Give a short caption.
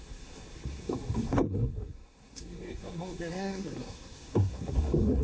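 Kayak paddling.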